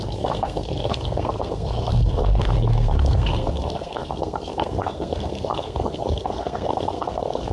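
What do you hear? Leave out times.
Thick pumpkin-leaf stew, thickened with peanut butter, bubbling in an aluminium pot, with many small pops and plops.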